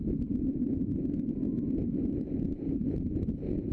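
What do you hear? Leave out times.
Muffled low rumble of a car driving, picked up by an action camera enclosed in its housing on the bonnet.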